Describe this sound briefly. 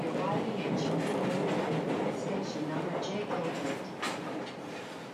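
Onboard running sound of a JR Kyushu 303 series electric train, heard from a motor car with a Hitachi IGBT VVVF inverter: loud rolling noise with sharp knocks of the wheels over rail joints and points.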